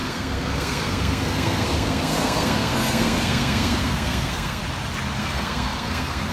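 Steady road traffic noise from cars on the street beside the park, with one vehicle's engine hum swelling around the middle.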